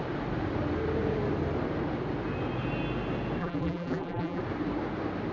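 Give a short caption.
Steady low background rumble and hum.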